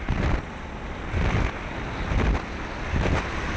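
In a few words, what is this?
wind noise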